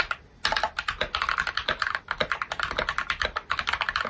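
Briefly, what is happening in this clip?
Fast, continuous typing on a Kemove Snowfox 61 mechanical keyboard fitted with lubed and filmed Banana Split linear switches.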